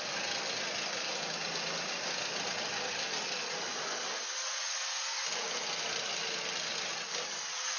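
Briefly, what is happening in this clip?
Angle grinder cutting sheet steel.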